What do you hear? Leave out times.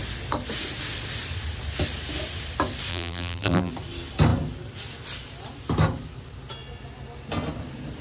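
Chicken sizzling in a black iron wok while a metal ladle scrapes and knocks against the pan as the chicken is stir-fried, under the steady low rumble of a gas burner.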